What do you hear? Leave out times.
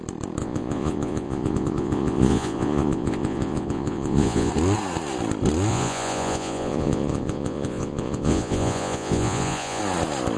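Echo CS-400 40.2cc two-stroke chainsaw running after a cold start, idling between short throttle blips that rev it up and let it fall back.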